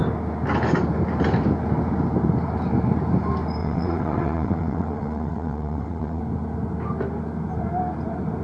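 Komatsu PC200-7 excavator's six-cylinder diesel engine running steadily as the machine moves on its tracks, with a couple of short knocks about half a second in.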